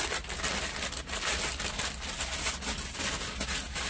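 Plastic packaging crinkling and rustling as it is handled, a run of irregular crackles and rustles.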